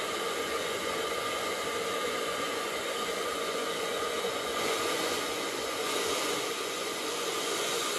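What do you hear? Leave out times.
Electric ducted fan (EDF) running at high speed, blowing through a 3D-printed mock-up turbine: a loud, steady rushing whine with fixed tones.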